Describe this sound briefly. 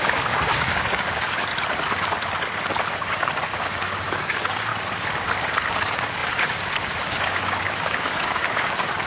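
Continuous dense splashing and slapping of a huge crowd of catfish thrashing at the water surface in a feeding frenzy.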